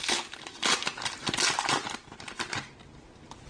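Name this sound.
foil wrapper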